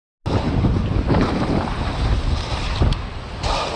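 Wind buffeting a GoPro's microphone as a downhill mountain bike rolls fast over a dirt trail: a heavy rumble with tyre and frame rattle and a sharp click about three seconds in. It starts after about half a second of silence.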